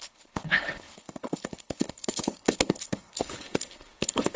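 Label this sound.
horse hooves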